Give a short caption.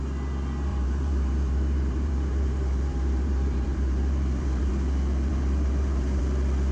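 Caterpillar CB24 tandem roller's diesel engine running while it compacts fresh asphalt.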